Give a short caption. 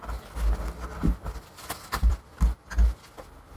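Handling noises of hands working on an opened iMac's housing.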